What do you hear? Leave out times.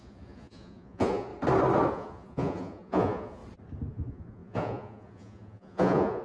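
Long white ash boards and wooden-topped trestles being set down and shifted into place on a concrete floor: a series of about a dozen hollow knocks and thuds, each ringing briefly.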